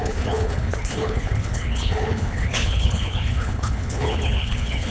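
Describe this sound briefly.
Birds calling.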